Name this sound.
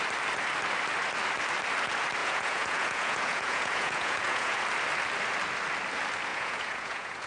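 audience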